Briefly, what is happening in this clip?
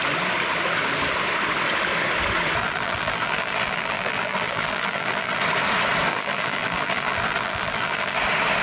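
Steady rush and splash of water spilling down a tiered rock waterfall into a pond.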